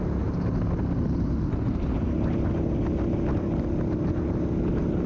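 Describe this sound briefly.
Aprilia Tuono 1000R's V-twin engine running under way.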